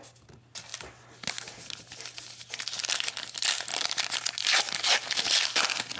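A trading card pack's wrapper being torn open and crinkled by hand. It is quiet at first, then a dense crackling rustle starts about a second in and is loudest over the last few seconds.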